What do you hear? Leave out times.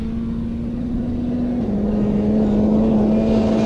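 Rally car engines at full attack, in several clips one after another. A Porsche 911 GT3's flat-six rises and falls sharply through rapid throttle blips and gear changes. After a cut, other rally cars, including an Opel Corsa Rally4, accelerate hard through quick gear changes. Late on, a steadier, more distant engine note is heard.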